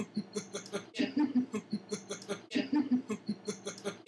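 A woman laughing in a quick run of short rhythmic laughs, the same pattern coming round about every second and a half.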